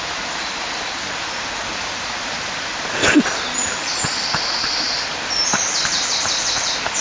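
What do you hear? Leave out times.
Steady rush of a shallow burn flowing over stones, with scattered splashes and knocks, some in quick runs, from someone wading through the water.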